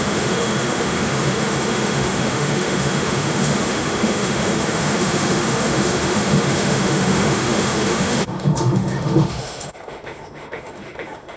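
Shower spray running steadily over hair in a tiled shower stall, cutting off about eight seconds in and dying away a second or so later. After it, faint wet clicks and drips as hands work through soaked curly hair.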